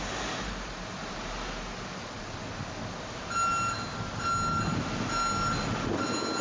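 A truck's reversing alarm beeping about twice a second, starting about three seconds in, over engine rumble and street noise.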